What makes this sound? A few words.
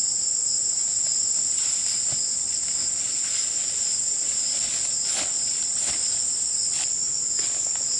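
insects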